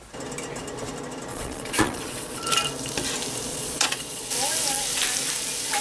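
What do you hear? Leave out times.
Onion and garlic frying in a non-stick pan on a gas burner. A few knocks as the food goes in.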